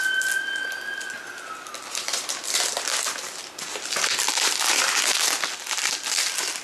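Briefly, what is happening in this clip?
An emergency-vehicle siren wailing.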